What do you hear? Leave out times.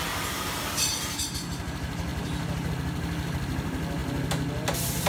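An engine idling steadily.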